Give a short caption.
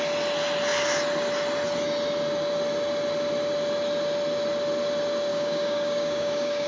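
Shop-vac running steadily, with a constant motor whine over the rush of air.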